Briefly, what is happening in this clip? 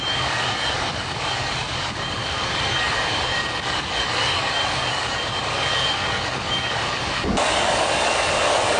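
Jet aircraft engines running with a steady high whine over a broad rushing noise.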